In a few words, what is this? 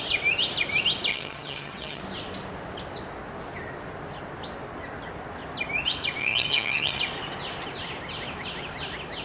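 bird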